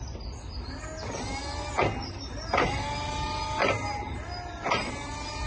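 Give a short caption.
Hydraulic pump motor of a Hyster E2.0XN electric forklift, heard as a low steady noise while the raised mast comes down.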